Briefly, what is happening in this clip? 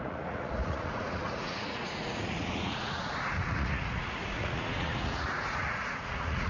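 Road traffic: vehicles passing with a steady rush of engine and tyre noise that grows gradually louder.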